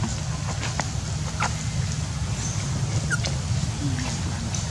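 Baby macaque giving a few short, high whimpering squeaks, the distress cries of an infant calling for care, over a steady low rumble.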